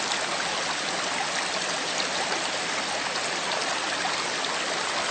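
Steady running water of a stream, with small splashes and droplet ticks scattered through it.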